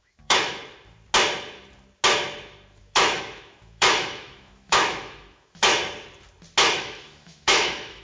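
A heavy hammer striking the steering knuckle of a 2011 Ford F-150 at the outer tie rod end housing: about ten blows at an even pace of roughly one a second, each ringing briefly. The blows are meant to knock the outer tie rod end's stud loose from the knuckle.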